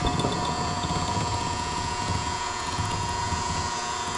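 Electric hand mixer switched on, its motor running with a steady whine as the beaters churn a block of cream cheese with eggs and vanilla in a glass bowl. It starts suddenly right at the beginning.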